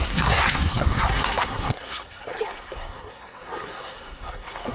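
Wind buffeting the microphone outdoors, a heavy low rumble that cuts off abruptly about two seconds in, leaving much quieter background noise.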